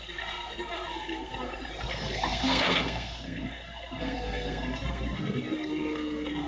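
Doosan DX140W wheeled excavator's diesel engine and hydraulics running as it swings a bucketful of soil over a dump truck. About three seconds in, the load pours out in a short, loud rush of soil falling into the truck's steel bed.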